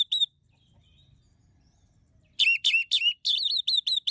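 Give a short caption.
Orange-headed thrush singing.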